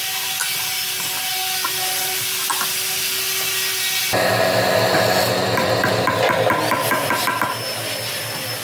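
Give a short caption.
Wood being worked with tools: a steady scraping texture dotted with sharp ticks and taps.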